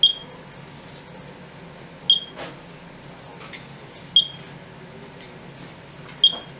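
Short high-pitched beep from a Tanksystem Hermetic UTImeter switched on with its sensor dry, repeating about every two seconds, four times, over a faint low hum.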